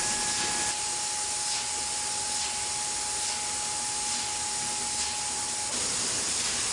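Detergent bottling-line machinery running: a steady hiss and hum with a steady whine, and faint hissing pulses a little under once a second. The sound shifts about a second in, and again about six seconds in, when the whine drops out.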